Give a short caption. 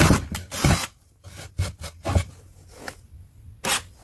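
Power drill with a spade bit boring a hole through a wooden board.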